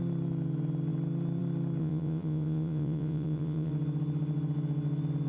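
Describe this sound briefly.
Multicopter's electric motors and propellers buzzing loudly and steadily, heard from a camera mounted on the craft itself.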